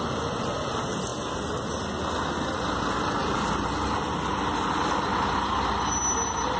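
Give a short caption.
Busscar coach's diesel engine running steadily as the coach manoeuvres slowly.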